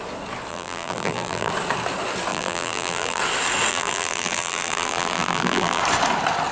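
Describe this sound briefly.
Electric model train running along the track past the microphone, its motor and wheels whirring.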